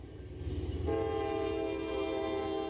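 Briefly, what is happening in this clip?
Nathan K5LA five-chime air horn on a GE C44-9W freight locomotive sounding the grade-crossing signal.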